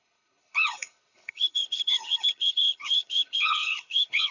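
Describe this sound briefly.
Rottweiler–Boxer mix puppy barking in short, high-pitched yaps, in bouts with pauses between them.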